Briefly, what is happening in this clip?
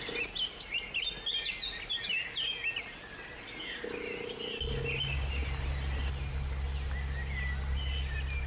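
Woodland birdsong: several small birds chirping and singing through the whole stretch.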